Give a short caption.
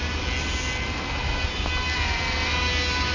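Twin small electric motors and propellers of a Silverlit X-Twin Turbo-Fury toy RC plane buzzing in flight, the pitch slowly drifting up and down as it flies and turns.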